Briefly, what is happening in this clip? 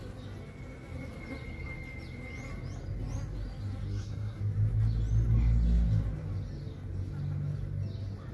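Mandaçaia stingless bees buzzing in flight close by.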